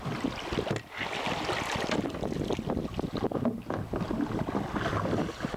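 Wind gusting on the microphone over water lapping along the hull of a wooden toue, a flat-bottomed river boat being poled along, with brief lulls near the start and about a second in.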